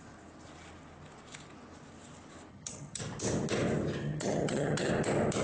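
Clamp being fitted around an electrical pipe on a false-ceiling metal channel by hand. Quiet handling at first, then from about three seconds in a quick run of sharp clicks and taps over rustling handling noise.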